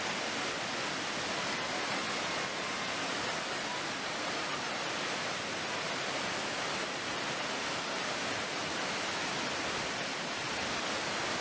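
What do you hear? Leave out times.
Whitewater river rapids rushing steadily over rocks.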